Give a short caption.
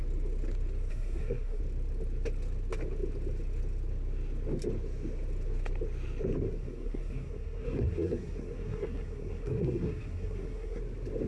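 Boat engine running at low speed.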